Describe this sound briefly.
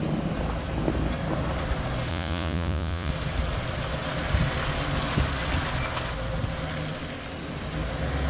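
Pickup truck driving with a Fisher V-plow mounted on its front, heard from a camera on its front fender: steady engine and road noise.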